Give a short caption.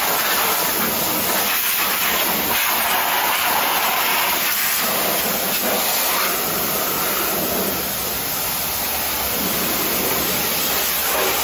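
High-pressure washer jet blasting mud off the underside of a Jeep, a steady hiss of spray striking the chassis, muffler and axle that swells and dips as the wand moves.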